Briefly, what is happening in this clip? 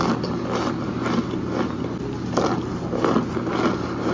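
Close-up eating sounds: a person repeatedly biting and crunching into chunks of a white, crumbly food and chewing, with wet mouth sounds. A steady low hum runs underneath.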